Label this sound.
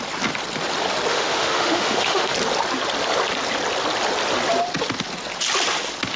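river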